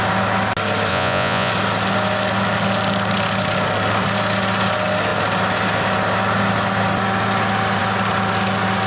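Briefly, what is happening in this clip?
Tracked stump grinder working: its engine running with a steady drone and the cutter wheel grinding into a tree stump.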